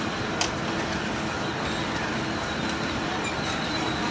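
Steady rumble and rush of a spinning carnival ride heard from a seat on board, with wind buffeting the microphone and a faint steady hum underneath.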